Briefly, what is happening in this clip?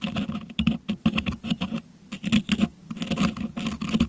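Metal dental hook scratching and picking crushed meringue out of a Blue Yeti microphone's metal grille, right on the mic. A busy, uneven run of scrapes and small clicks, broken by a few brief pauses.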